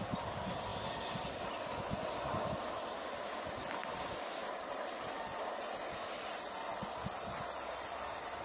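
Insects chirring steadily and high-pitched in trackside grass. Under it, a train's low rumble fades away about halfway through.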